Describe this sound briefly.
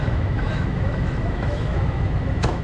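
Cleaver chopping meat on a cutting board.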